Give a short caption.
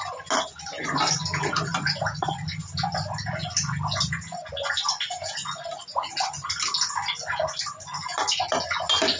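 Steel slotted spoon scraping and clinking against a metal cooking pan and a steel serving plate as cooked rice is scooped out and served, a continual run of small scrapes and clicks.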